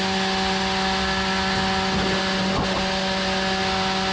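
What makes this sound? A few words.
machine hum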